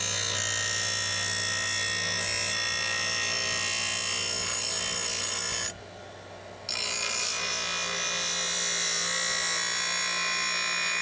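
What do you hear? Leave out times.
A 6-inch bench grinder's wheel grinding the cutting edge of a steel lawn mower blade, a loud steady rasp over the hum of the grinder's motor, as the blade is sharpened at an angle.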